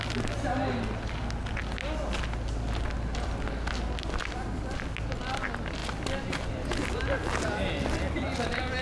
spring evening, birds, passers by, people talking, stony streets, yard ...
Venezia, Italy, 6 May 2015